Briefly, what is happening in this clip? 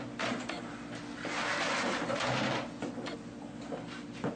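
A plastic paint-roller tray and a metal roller frame being handled on a floor: a few sharp knocks and clatters.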